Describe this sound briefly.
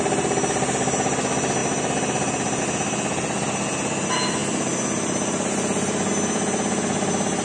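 IFB Senator Aqua SX front-loading washing machine in its full spin, the drum turning at about 1000 RPM, giving a steady hum with several constant tones. The spin stays even, with no knocking from an unbalanced load.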